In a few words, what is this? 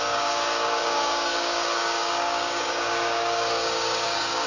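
band saw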